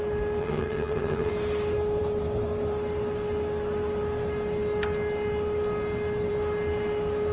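CNC engraving machine running with a steady high hum, one strong held tone with fainter overtones above it. A single sharp click about four and a half seconds in.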